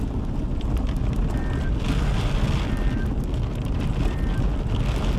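Vehicle driving on a wet, muddy dirt road: a steady low rumble of engine and tyres, with wind noise over it.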